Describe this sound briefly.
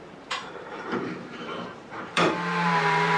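A few sharp metal clicks and taps as a small brass lighter part is handled with pliers on a steel bench vise.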